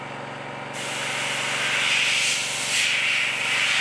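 Small corded electric drill boring through a wooden batten into the wall behind it. It starts about half a second in as a harsh hissing grind that surges unevenly.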